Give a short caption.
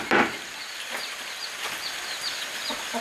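Hammer driving nails into the boards of a wooden cupboard frame.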